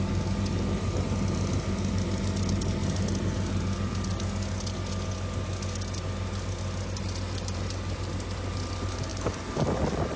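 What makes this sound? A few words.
boat engine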